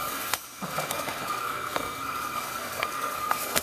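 Steady drone of wood-chip boiler plant machinery with a whine running through it, broken by a few knocks and clicks from the camera being handled, the sharpest near the end.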